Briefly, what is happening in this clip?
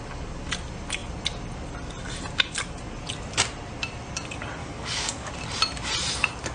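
Chopsticks clicking and scraping against a porcelain rice bowl as rice is scooped out, in scattered sharp clinks.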